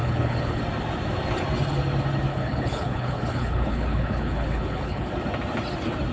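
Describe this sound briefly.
Engine and road noise of a moving cab-over vehicle, heard from inside the cab.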